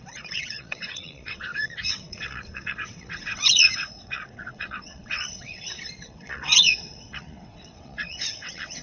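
Rainbow lorikeets screeching and chattering, with duck calls among them: a string of short, shrill bird calls, the loudest about three and a half and six and a half seconds in.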